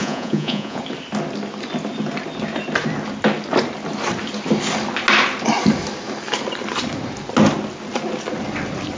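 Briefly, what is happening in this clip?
Wet squelching and rustling as a roe buck's stomach and intestines are pulled by gloved hands from the hanging carcass.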